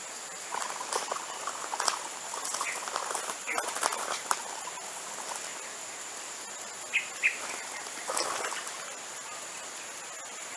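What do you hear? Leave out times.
Dry leaf litter rustling and crackling in short spells as a spotted dove walks and pecks on the ground.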